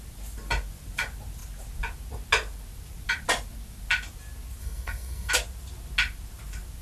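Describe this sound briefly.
Bantam hen settled in a nest of dry grass and clover.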